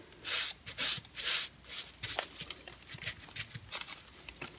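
Hands working a ball of bagel dough on parchment paper: the paper rustles and rubs in several short swishes in the first two seconds, then only faint scattered ticks.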